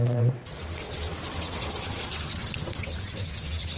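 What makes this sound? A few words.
Lichtenberg machine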